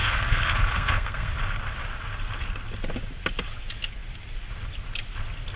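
Steady low wind rumble on the microphone, with a few small clicks and rustles of handling about three to four seconds in and once more a little after five seconds.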